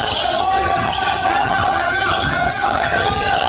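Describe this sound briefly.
Basketball being dribbled and bouncing on a gym floor, with a steady babble of players' and spectators' voices, echoing in a large hall.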